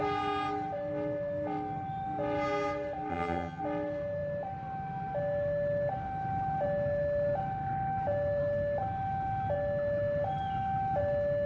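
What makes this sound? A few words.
level crossing alarm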